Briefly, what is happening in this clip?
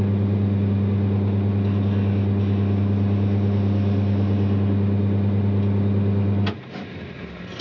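Wood lathe running with a steady motor hum while a gouge cuts the spinning wooden handle, the shaving noise coming in stretches with short pauses.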